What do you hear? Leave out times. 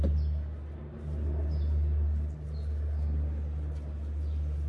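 Low, steady rumble that swells and dips in loudness, with a few faint clicks over it.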